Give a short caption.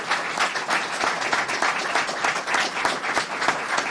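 Audience applauding.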